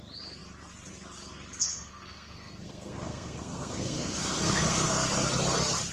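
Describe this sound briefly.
Birds chirping now and then, short rising chirps, over a quiet outdoor background.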